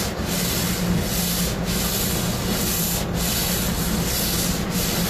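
A rag scrubbing wet chalk paint off a wooden tabletop in long rubbing strokes, with a brief break about every second and a half. The excess paint is being wiped back so it stains the wood and leaves the grain showing.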